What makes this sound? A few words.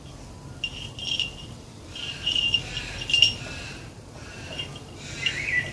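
insects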